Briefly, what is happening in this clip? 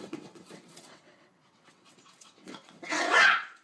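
Yorkshire terrier at play, panting, with many small clicks and scuffles of paws and claws on a tile floor.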